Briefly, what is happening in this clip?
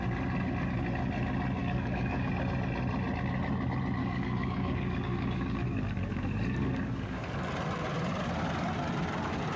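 Pontiac Trans Am's V8 running steadily through its quad exhaust.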